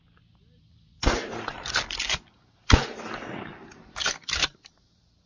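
Shotgun fired twice at doves about a second and a half apart, each shot rolling on in echo, then two more sharp reports close together near the end.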